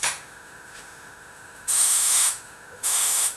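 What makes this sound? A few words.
airbrush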